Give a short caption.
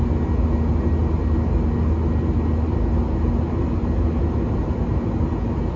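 Steady cabin noise of a Boeing 737-800 climbing, heard from inside the passenger cabin: its CFM56 turbofans' drone and the rush of air, with a deep rumble and a few steady hums underneath.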